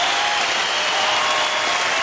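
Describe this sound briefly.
A large audience applauding loudly.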